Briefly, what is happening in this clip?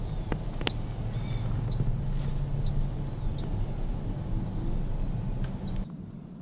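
Insect chorus: a steady high-pitched trilling drone with a few faint clicks.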